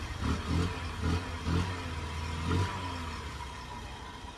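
Honda Monkey minibike's small single-cylinder engine revved in about six quick throttle blips over the first three seconds, then dropping back and fading.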